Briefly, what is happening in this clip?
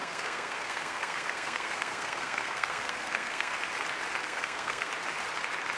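Opera house audience applauding.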